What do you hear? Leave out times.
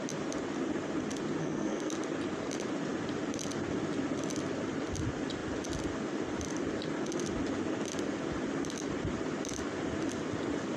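Raw basmati rice grains crunching as they are chewed: a quick, irregular run of small, sharp cracks over a steady low background noise.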